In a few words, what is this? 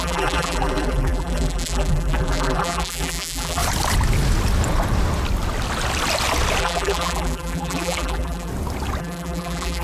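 footsteps and water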